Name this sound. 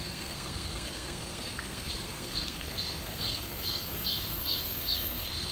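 insects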